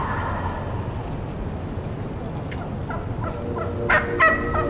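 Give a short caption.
Wild turkeys at roost.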